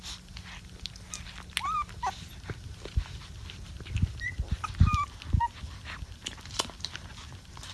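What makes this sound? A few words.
puppy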